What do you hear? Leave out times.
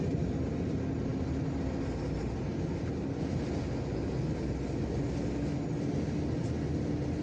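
Steady engine drone and tyre rumble of a vehicle driving on a highway, heard from inside the cab.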